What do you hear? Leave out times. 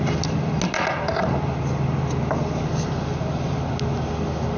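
A knife blade prying a lead bullet slug out of a split wooden 2x4 stud.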